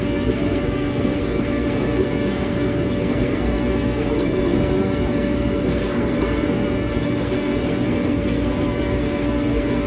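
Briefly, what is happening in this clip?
A steady mechanical hum with a constant low drone and an even hiss underneath, unchanging throughout.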